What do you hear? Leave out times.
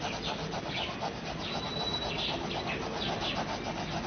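Graphite pencil rubbing and scratching on lined notebook paper in many short, quick shading strokes.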